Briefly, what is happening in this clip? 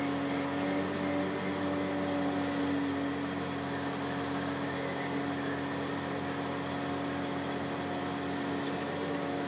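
John Deere 800C LC excavator's diesel engine and hydraulics running steadily under load, heard from inside the cab: a constant hum with a strong steady tone.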